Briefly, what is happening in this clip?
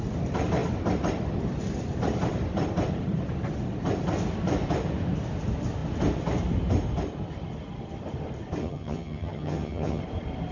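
SMRT MRT trains on elevated track: one running past on the adjacent track while another approaches and draws in, wheels rumbling and clicking over rail joints.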